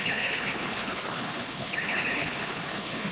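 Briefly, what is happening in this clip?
Outdoor forest ambience. Short high chirps rise in pitch now and then.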